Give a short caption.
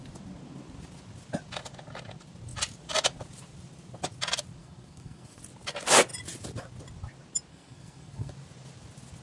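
Scattered metallic clicks, clinks and knocks as a chrome front bumper and its mounting bolts are handled and fitted to the front of a Toyota Land Cruiser.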